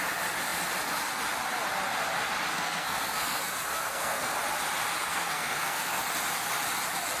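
A pack of road racing bicycles passing close by: a steady whirring hiss of tyres on asphalt and drivetrains, with no single sharp event.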